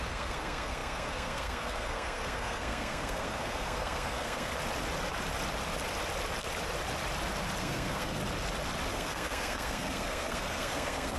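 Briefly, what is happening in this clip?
Shallow river running over a rocky bed, a steady rushing of water.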